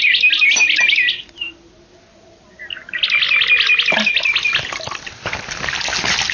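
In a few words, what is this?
bird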